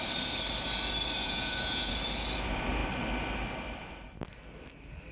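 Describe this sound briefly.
LNER Azuma (Hitachi Class 800) passenger train running slowly past, its wheels squealing high and shrill over a low rumble.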